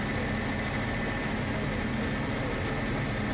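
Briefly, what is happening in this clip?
John Deere tractor's diesel engine heard from inside the cab while driving.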